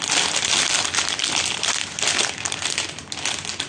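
Clear plastic wrapping around a bundle of small bags of diamond painting drills crinkling as it is handled and turned in the hand, busiest in the first couple of seconds and sparser after.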